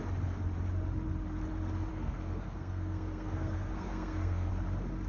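Honda 115 four-stroke outboard motor running steadily at cruising speed, a constant low drone, over the rush of the churning wake and wind.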